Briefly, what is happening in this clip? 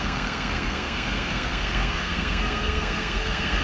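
Go-kart engine running continuously during a race, with a steady mechanical din and deep rumble.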